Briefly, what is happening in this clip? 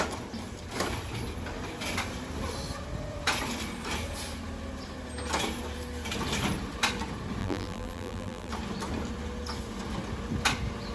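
Heil Rapid Rail automated side-loader garbage truck on a CCC chassis running at the curb while its hydraulic arm works a trash cart: a steady engine rumble with a whine that rises and falls repeatedly, and frequent clanks and knocks of the arm and cart.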